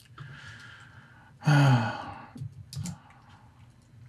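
A man's sigh of frustration about two seconds in: a breathy exhale with a falling voiced tone. A few light clicks follow.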